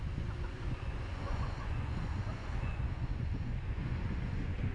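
Steady, loud wind buffeting on the microphone of a cyclist's camera while riding along a paved road.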